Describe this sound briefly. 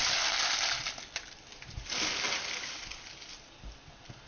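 Foil wrappers of Prizm basketball card packs crinkling and crumpling in several separate bursts as they are opened, with quieter handling in between.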